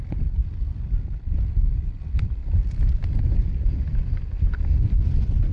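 Wind buffeting the microphone of a camera on a moving mountain bike, a heavy continuous rumble, with scattered sharp clicks and rattles from the bike over the trail.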